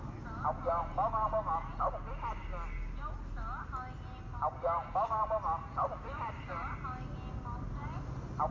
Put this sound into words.
Speech > Solo speech
Hồng Giòn Bao Ngon Bao Ngọt Mỗi 1 Ký 20 Ngàn
Man sell hồng say 'Hồng giòn bao ngon, bao ngọt, mỗi 1 ký 20 ngàn. Reoord use iPhone 7 Plus smart phone 2026.01.14 17:05
business, fruit, male, man, sell, viet, voice